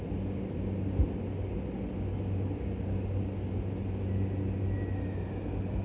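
E233-1000 series electric commuter train pulling slowly away from the platform: a steady low rumble and hum, with one sharp knock about a second in.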